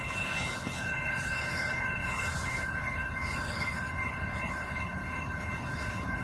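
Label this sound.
crossing bell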